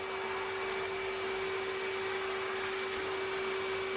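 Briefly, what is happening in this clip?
Red canister wet-and-dry vacuum running with its hose in use: a steady motor hum over the rush of suction air.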